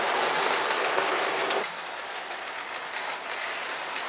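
Model railway train, a model LNER L1 tank locomotive hauling coaches, running along the track: a steady hiss of motor and wheels with light clicks over the rail joints. The sound drops suddenly quieter about two seconds in.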